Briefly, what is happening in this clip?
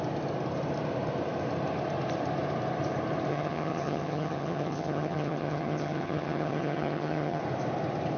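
Steady hum of marine diesel engines from a tugboat working at the stern of a tanker, a low drone with a faint held tone above it that does not change.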